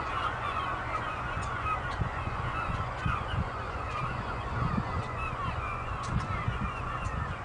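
A large flock of birds calling overhead, a continuous clamour of many short overlapping calls, over a steady low rumble.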